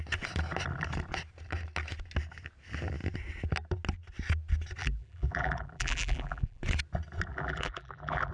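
Handling noise from an action camera mounted on a paintball marker carried by a running player: many irregular sharp knocks and scrapes over a steady low rumble.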